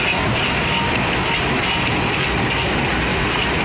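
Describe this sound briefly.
Automatic woodworking cut-off saw machine running: a loud, steady mechanical din with a faint constant tone, broken by a few brief bursts of high hiss.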